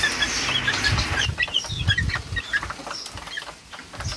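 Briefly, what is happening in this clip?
Month-old Sweater gamefowl chicks chirping and clucking in short scattered calls.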